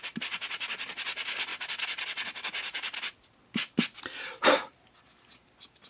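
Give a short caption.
A sanding block rubbed quickly back and forth along the paper-covered edge of a box, smoothing down the sharp edges where the papers meet. It comes in two spells of rapid strokes.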